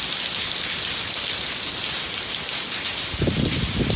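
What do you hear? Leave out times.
Heavy wind-driven hurricane rain pouring steadily in a constant hiss.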